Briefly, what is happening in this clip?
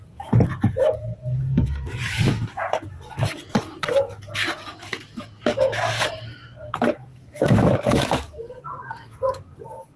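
Cardboard packaging and a cloth drawstring pouch being handled: an irregular run of rustles and scrapes.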